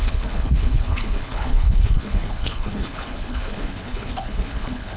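A steady, high-pitched insect chorus, with a few dull low thumps in the first two seconds.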